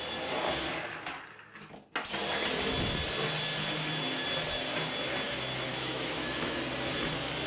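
Dyson cordless stick vacuum running with a steady high whine. About a second in it cuts out and winds down, then just after two seconds it starts again, spinning up with a short rising whine, and runs steadily.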